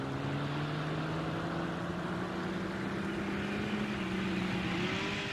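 Small car's engine running as the car drives up and slows, a steady hum whose pitch sinks gradually, with a brief dip and rise near the end.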